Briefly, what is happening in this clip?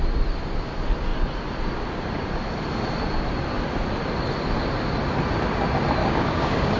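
Airbus A380 on final approach.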